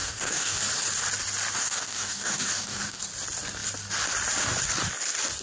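Footsteps crunching and crackling over the forest floor, irregular steps as someone walks on.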